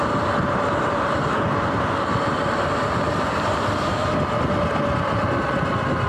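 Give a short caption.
Sur-Ron X electric dirt bike's motor whining while riding.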